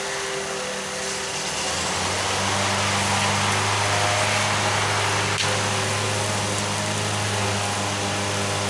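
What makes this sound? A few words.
motor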